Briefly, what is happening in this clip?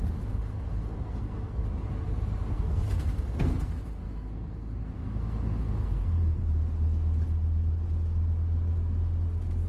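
Scania-engined Alexander Dennis Enviro400 double-decker bus driving, heard from inside the passenger saloon as a steady low engine drone with road noise.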